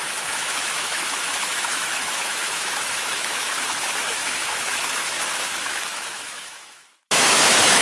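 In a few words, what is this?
rain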